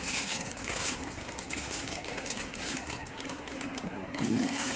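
Cardboard and plastic packaging rustling and crinkling as it is handled and opened, with a brief louder noise about four and a half seconds in.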